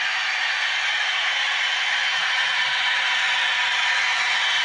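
TT-scale model train running on the layout, a steady rattling rolling noise from the wheels on the track.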